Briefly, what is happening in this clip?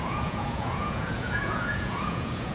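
Several birds chirping and calling over steady background noise.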